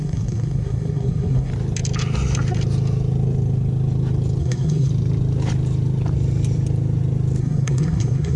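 Steady low drone of a boat engine running nearby, with scattered short clicks and scrapes from the landing net and rod being handled.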